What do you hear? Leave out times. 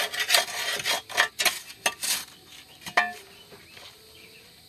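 Steel garden hoe scraping and chopping packed red clay soil in repeated strokes, levelling the ground so a concrete block pier will sit level, with a few sharp knocks among the strokes.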